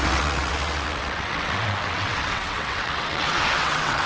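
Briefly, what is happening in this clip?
Road traffic on a wet road.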